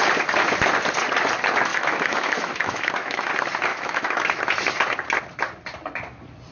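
Audience applauding, a dense clatter of clapping that thins out and dies away about six seconds in, leaving a few last claps.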